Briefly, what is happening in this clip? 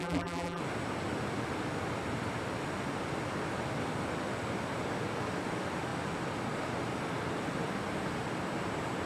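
Steady, even hiss with no pattern or break, as loud as the talk either side.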